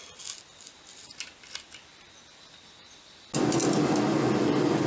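Light metallic clicks and scrapes of a flat steel bar shifting in a vise. About three and a half seconds in, a steady rushing noise cuts in abruptly and carries on.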